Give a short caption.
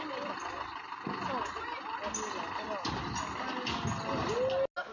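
A Tata SUV's engine running as it creeps down a flight of concrete steps, under the voices of people talking and calling out.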